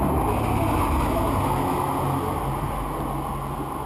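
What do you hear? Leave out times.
A car passing on a wet road.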